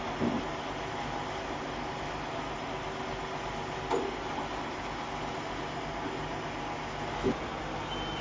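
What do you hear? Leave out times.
Diesel engine of a small construction machine running steadily.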